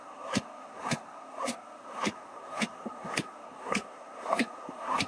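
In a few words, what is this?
forging hammer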